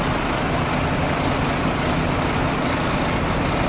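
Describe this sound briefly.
Heavy-haul truck diesel engines running steadily under load.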